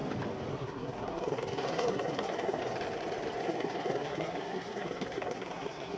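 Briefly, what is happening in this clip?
A car's engine and tyres running, heard from inside the cabin as it drives slowly over a rough, debris-strewn road.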